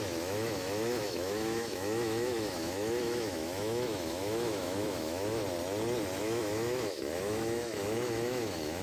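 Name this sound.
chainsaw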